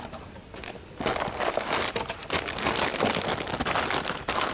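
Clear plastic bag crinkling and rustling in the hands, a bagged new carburetor being handled, starting about a second in.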